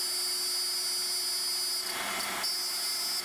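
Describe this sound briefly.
CNC router cutting 1/4-inch MDF with a 1/8-inch single-flute upcut bit, with a steady high motor whine and a dust-collection vacuum running.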